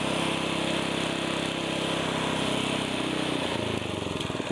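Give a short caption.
Honda GX120 single-cylinder four-stroke engine running steadily, back to normal now that the fuel that flooded the cylinder through a leaking carburetor float needle has burned off and the smoke has cleared.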